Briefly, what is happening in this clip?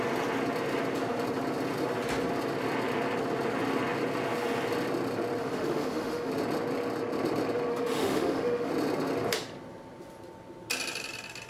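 Benchtop drill press starting up and running steadily with a constant motor hum as its bit bores through stacked plywood pieces.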